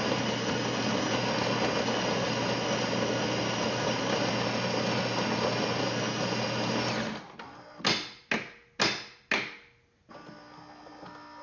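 Saeco Royal OTC espresso machine's built-in grinder grinding coffee beans for an Americano, a loud steady whirr with a low hum lasting about seven seconds. After it stops, four sharp clunks come about half a second apart as the brew unit takes in and compacts the grounds, and then a much quieter hum follows.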